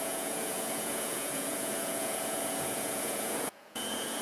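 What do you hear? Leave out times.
Hyundai Wia KBN-135 CNC horizontal boring and milling machine running.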